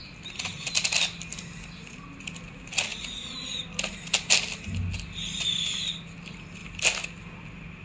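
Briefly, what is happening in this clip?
Plastic 9×9 puzzle cube being turned by hand, its layers clicking and clacking at an irregular pace, with a faint steady hum underneath.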